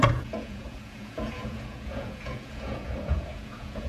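Chicken and stir-fry vegetables sizzling in a frying pan on a gas hob, stirred with a spatula that scrapes against the pan.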